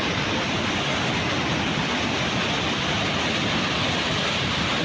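Steady rush of the Teesta river in flood, a fast muddy torrent swollen by a cloudburst pouring through the valley.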